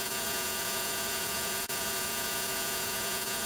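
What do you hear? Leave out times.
Loud, heavily distorted, effect-processed audio: a dense, steady buzzing drone of many held tones over hiss.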